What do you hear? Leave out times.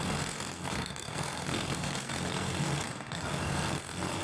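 Electric mini chopper (hachoir) motor chopping parsley in its steel bowl.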